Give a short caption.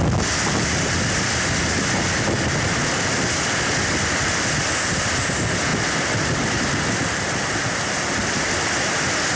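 Heavy rain pouring down in a storm, driven by strong gusting wind, as a loud steady rush with wind buffeting the microphone.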